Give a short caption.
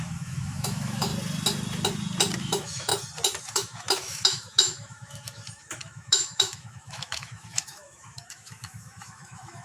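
Irregular small clicks and taps of a screwdriver and copper wire working the brass terminal screws of a plastic switch-and-socket board on a tile floor, as the phase wire is fastened to the switch.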